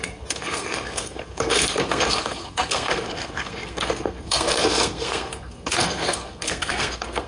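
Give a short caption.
Metal spoon stirring crab curry in a large aluminium pot, scraping and clinking against the pot and the crab shells in repeated strokes.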